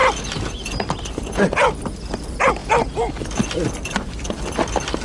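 Horse's hooves clopping, a string of separate, unevenly spaced hoofbeats.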